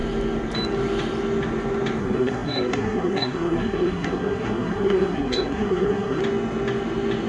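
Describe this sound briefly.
Office colour multifunction copier making an enlarged copy: a steady mechanical hum with several held tones and faint, intermittent high tones.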